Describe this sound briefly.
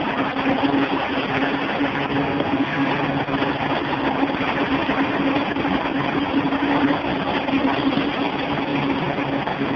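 Grumman C-2 Greyhound's twin turboprop engines running as it taxis.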